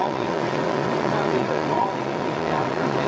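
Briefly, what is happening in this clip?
A boat's motor running steadily at cruising speed, with water rushing in the wake.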